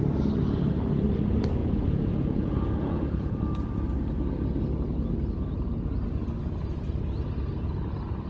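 Military helicopter's rotor and engine noise: a steady low rumble that slowly gets quieter.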